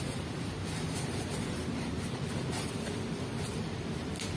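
Soft rubbing of knit gloves on a foam squishy toy as it is squeezed, with a few faint clicks and one sharper tick near the end, over a low steady room hiss.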